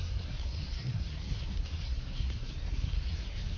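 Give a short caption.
Outdoor ambience: a steady low rumble with many quick, high chirps scattered throughout.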